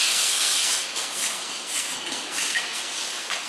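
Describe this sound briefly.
Engine assembly line noise.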